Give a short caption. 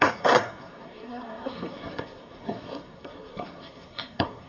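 Steel spoon stirring gram-flour batter in a plastic mixing bowl as water is poured in from a steel bowl.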